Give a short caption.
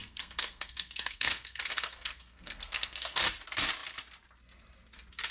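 Thin plastic keyboard membrane sheets crackling and rattling in the hands as they are handled and peeled apart: a quick run of small crisp crackles.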